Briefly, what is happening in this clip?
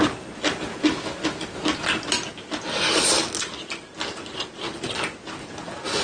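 Close-up mukbang eating sounds: a run of small chewing clicks and utensil taps.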